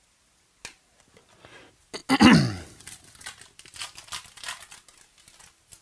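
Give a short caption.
A foil 2018 Panini Illusions football card pack being torn open by hand.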